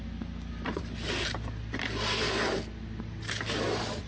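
A firework cake being handled and turned over: a knock about a second in, then three scraping, rubbing passes of its packaging, over a steady low hum.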